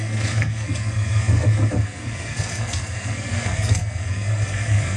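Jet ski engine running steadily at speed, a constant low drone, mixed with rushing wind and water noise over the microphone.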